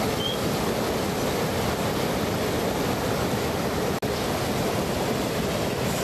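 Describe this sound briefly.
Fast mountain stream rushing steadily over rocks.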